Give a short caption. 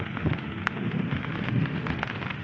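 Steady rain falling, an even hiss scattered with small drop ticks.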